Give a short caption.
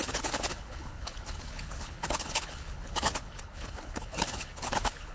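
Silky Pocketboy folding hand saw cutting through a standing dead tree trunk.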